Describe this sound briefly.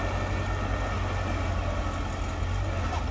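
Heavy diesel earthmoving machinery running steadily.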